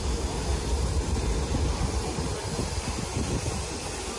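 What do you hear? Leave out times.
Caledonian Railway 812 Class 0-6-0 steam locomotive rolling slowly through a station platform, a steady low rumble with a hiss over it.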